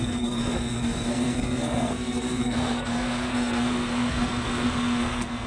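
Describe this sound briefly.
Multirotor drone's electric motors and propellers running in flight, heard from the aircraft itself: a steady hum with a thin, slightly wavering high whine over a rush of air.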